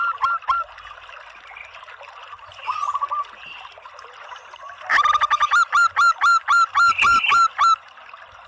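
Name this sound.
zebra dove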